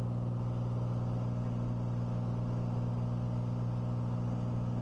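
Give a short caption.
Single-engine light plane's engine and propeller droning steadily in flight, heard inside the cockpit.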